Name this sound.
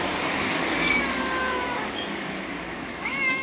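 cat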